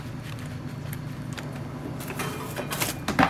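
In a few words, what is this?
plastic wrap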